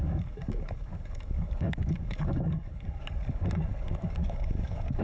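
Water splashing and sloshing right at the microphone as people swim, with a heavy low rumble and many short, irregular splashes.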